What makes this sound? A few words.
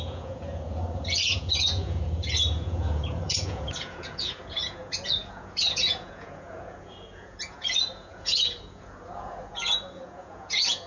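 parrot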